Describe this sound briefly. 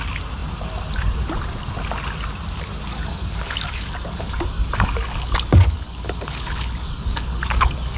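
Kayak paddling on calm water: paddle blades dipping and dripping with small splashes and trickles beside a Wilderness Systems Tsunami 120 hull, over a steady low rumble.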